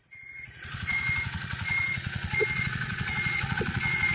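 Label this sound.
motorcycle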